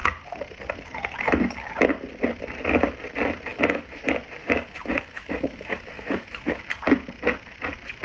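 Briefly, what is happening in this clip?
Hard ice being bitten and chewed close to the microphone: a dense, irregular run of sharp crunches and cracks as the chunks break between the teeth.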